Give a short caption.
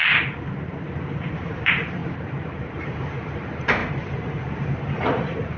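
Snooker balls clicking on the table as a shot is played.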